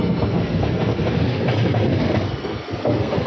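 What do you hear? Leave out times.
Passenger train running on the line, heard from on board: a steady rumble of the coach with wheels clicking over rail joints.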